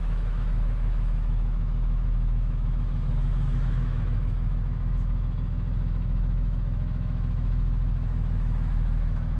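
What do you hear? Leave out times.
Rollback tow truck's engine drone and road noise, heard inside the cab while driving; steady throughout.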